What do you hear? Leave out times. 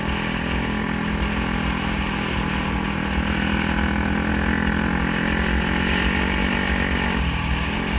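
Dirt bike engine running under way, heard from on the bike.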